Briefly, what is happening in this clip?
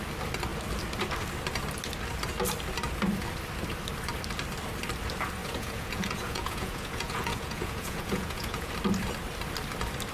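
Soft rain pattering steadily on window glass and an empty bucket, with many separate drops ticking through it, over a low city hum of distant traffic.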